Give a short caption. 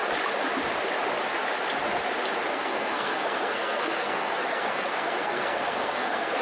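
Creek water running steadily in an even rush, with a few faint knocks.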